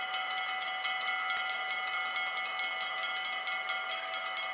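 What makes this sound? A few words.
crossing bell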